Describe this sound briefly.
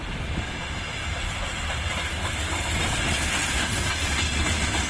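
Freight train wagons rolling past, their wheels clattering over the rail joints with a steady rumble.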